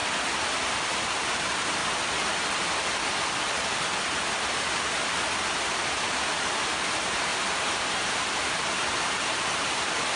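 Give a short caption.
Steady rain falling on leafy vines: an even, unbroken hiss with no separate drops, thunder or other events standing out.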